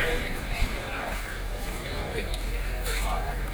普天宮, Fangyuan Township - in front of the temple
In the square in front of the temple, Tourists and vendors, Traffic Sound, Zoom H4n+ Soundman OKM II, Best with Headphone( SoundMap20140105- 3 )
Fangyuan Township, 芳漢路芳二段161巷100號, January 2014